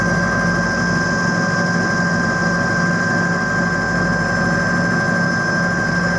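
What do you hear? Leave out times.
Cue lathe motor running at a steady speed: a constant whine over a low hum. It spins a cue shaft while the leather tip is scuffed with 320-grit sandpaper.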